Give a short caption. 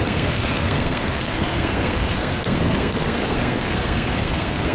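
Lamb testicles and vegetables sizzling on a hot stone slab over a wood fire, a steady hiss.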